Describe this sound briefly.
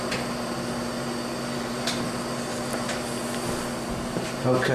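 Frigidaire FHWC253WB2 wall air conditioner's metal chassis being slid out of its steel wall sleeve.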